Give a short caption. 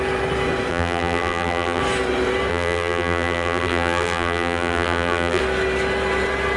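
Case IH Maxxum 140 tractor engine running at steady revs under load as it pulls a drag harrow through the soil, with a steady whine riding over the engine note.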